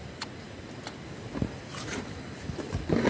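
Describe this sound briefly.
A person biting and chewing a raw Asian pear (naspati) close to the microphone.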